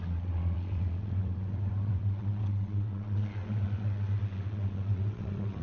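A pack of compact-class race cars running around the oval together, their engines blending into a steady low drone as the field comes past the grandstand.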